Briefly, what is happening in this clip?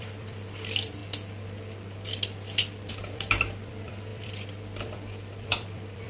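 A knife cutting raw carrot into chunks in the hand, the pieces dropping into a small non-stick pot: many short, sharp clicks spread out irregularly. A steady low hum runs underneath.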